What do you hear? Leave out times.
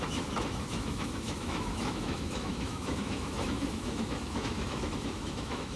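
Narrow-gauge steam train running, its wheels and carriages clattering and clicking over the rails with a noisy rush.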